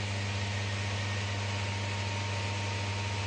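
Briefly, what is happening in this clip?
Climate-control fan of an enclosed Ferris wheel cabin running steadily: an even whir with a constant low electrical hum and a faint thin whine.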